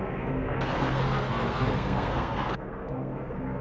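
Jet aircraft noise: a steady drone with a low hum, and a brighter hiss that comes in about a second in and cuts off just before three seconds.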